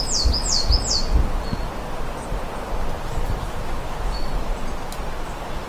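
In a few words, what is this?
bird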